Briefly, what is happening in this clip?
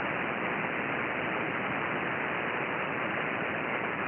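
Elecraft K3S HF receiver in AM mode giving steady static and hiss, with no treble, as it is tuned across empty frequencies on the 75-meter band between stations.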